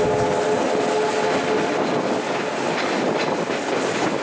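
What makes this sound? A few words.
train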